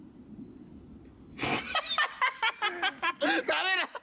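Young men bursting into loud laughter about one and a half seconds in, after a quieter stretch, the laughter coming in quick, choppy bursts.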